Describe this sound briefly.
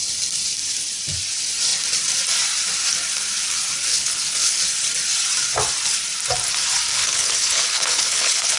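Finely chopped onion frying in hot oil in a non-stick pan.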